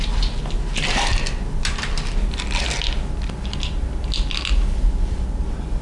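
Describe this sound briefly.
Orange plastic prescription pill bottle being handled and opened.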